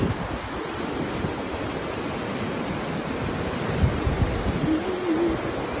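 Ocean surf breaking and washing up the beach: a steady rush of water, with low wind rumble on the microphone.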